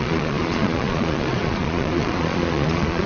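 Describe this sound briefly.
Heavy rain falling in a steady, loud hiss, with a few faint clicks over it.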